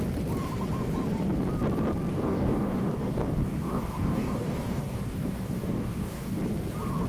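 Caged zebra doves cooing in short, repeated warbling phrases, heard several times over a loud, steady low din of crowd murmur and wind on the microphone.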